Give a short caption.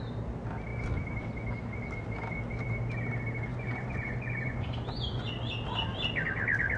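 Birds singing.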